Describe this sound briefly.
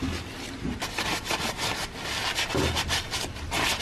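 Small steel trap parts and wire handled and rubbed on a bench, with many light clicks and knocks.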